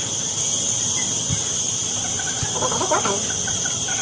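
Steady high-pitched insect chorus, with a short bird call about three seconds in.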